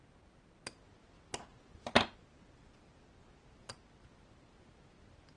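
A few separate sharp clicks of small hand tools against a Ruger Mark III pistol bolt while the spring-loaded extractor plunger is pushed back to free the extractor. The loudest is a quick double click about two seconds in.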